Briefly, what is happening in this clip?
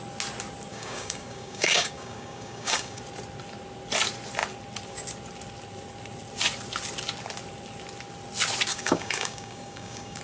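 Hands squishing, stretching and kneading a soft clay-texture slime, giving scattered sticky clicks and pops.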